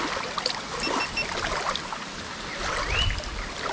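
Small waves lapping and washing over the gravel edge of a lake, with a low rumble of wind on the microphone about two and a half seconds in. Two short rising whistles sound near the end.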